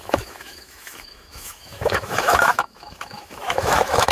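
Zipper on the fabric pouch of a foldable solar panel being pulled open in two rasping strokes, about two and four seconds in.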